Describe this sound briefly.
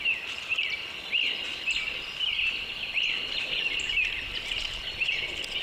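Outdoor evening ambience: a steady chorus of many short, high chirps and peeps overlapping one another.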